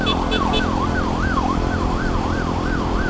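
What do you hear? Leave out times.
Emergency siren yelping in a fast, even warble, over steady engine and road noise from riding in traffic.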